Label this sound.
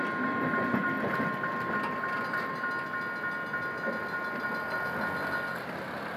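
train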